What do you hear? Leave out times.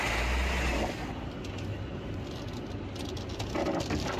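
Heavy diesel trucks running, with a steady low engine rumble that changes as the scene cuts.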